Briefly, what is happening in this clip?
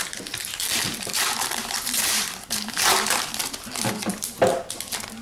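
A hockey card pack's foil wrapper being torn open and crinkled by hand: a busy run of crinkling and tearing rustles.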